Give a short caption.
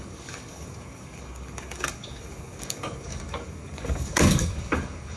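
Irregular metal clanks and knocks from a platen letterpress being handled, with small clicks in between.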